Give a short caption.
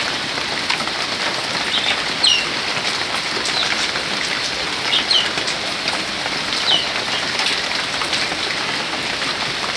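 Steady hiss of rain falling, with short falling bird chirps now and then.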